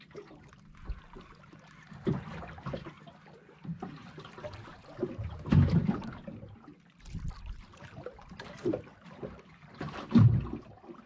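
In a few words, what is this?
water lapping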